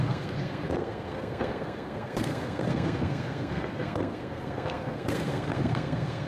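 Fireworks display: aerial shells bursting in four loud, sharp bangs about a second and a half apart, with smaller pops and steady noise between them.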